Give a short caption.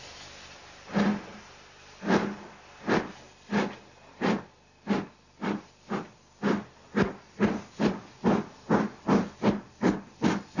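Somerset & Dorset Joint Railway 7F 2-8-0 steam locomotive No. 53809 starting away.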